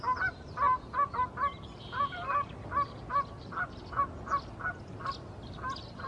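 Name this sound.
goose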